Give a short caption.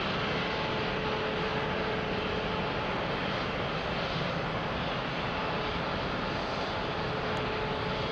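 Passenger aircraft's engines running.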